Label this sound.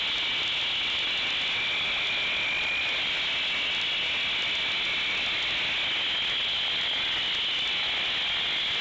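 concrete saw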